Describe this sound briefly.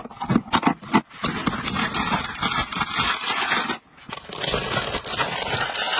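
Handling of a metal rice tray and a plastic lunch-box container on a tabletop: scraping and clattering of metal and plastic.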